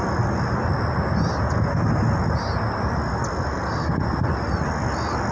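Marsh ambience: a steady high insect trill with short faint chirps about once a second, over a low rumble of wind on the microphone. Two soft knocks come a little after three and a half seconds in.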